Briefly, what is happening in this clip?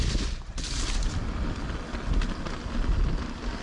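Wind buffeting the microphone of a chest-mounted GoPro as a mountain bike rolls along, giving a strong, fluttering low rumble.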